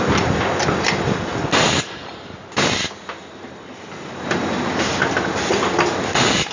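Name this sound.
pneumatic press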